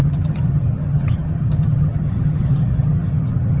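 A few faint computer mouse clicks, mostly in the first second and a half, over a steady low hum.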